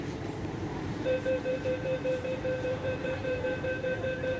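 Train door-closing warning beeping on an MTR Q-Train: a high, evenly pitched string of beeps starting about a second in and carrying on steadily over the low rumble of the train at the platform. It signals that the doors are about to close.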